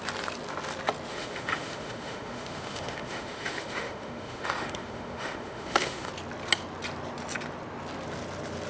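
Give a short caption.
Crispy crust of a pressure-fried whole chicken crunching and crackling as it is pulled apart with metal tongs.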